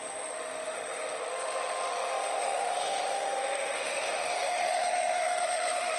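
Hornby TXS sound decoder in a model Class 66 diesel locomotive playing its diesel engine sound through the model's speaker, mixed with the rattle of the model's wheels on the track. It grows steadily louder as the locomotive approaches.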